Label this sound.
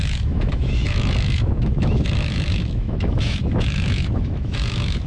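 impact wrench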